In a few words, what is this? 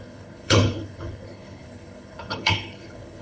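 cookware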